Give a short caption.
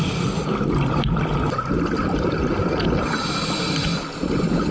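A scuba diver breathing through a regulator, heard underwater: a low rumble of breath through the demand valve.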